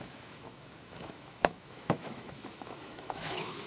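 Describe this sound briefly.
A DVD box set's slipcover being pushed and worked over the box by hand.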